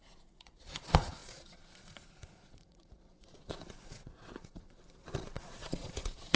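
A cardboard shipping box being handled and opened: rustling, scraping and tearing of the cardboard flaps and packing tape. There is a sharp knock about half a second in and a louder one near the end.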